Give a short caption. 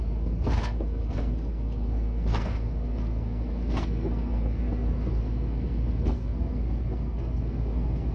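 Truck engine and road noise heard from inside the cab while driving at speed: a steady, even low drone.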